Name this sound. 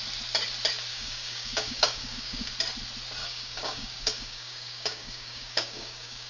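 frying food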